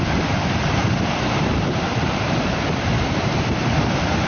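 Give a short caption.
Small sea waves breaking and washing up a sandy beach in a steady rush, with wind buffeting the microphone.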